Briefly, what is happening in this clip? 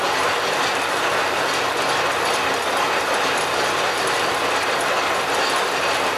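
Large engine lathe boring out the brazed bore of a cast-iron transmission housing.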